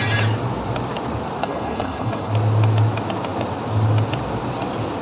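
Yigong remote-control toy excavator's electric motors running in short spells of low hum as the arm swings and digs sand, with scattered light clicks, over a steady rushing background. A brief high chirp sounds just after the start.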